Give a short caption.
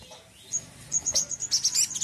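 Brown-throated sunbird singing in bursts of high, fast chirping trills. There are four or so phrases with short pauses between them.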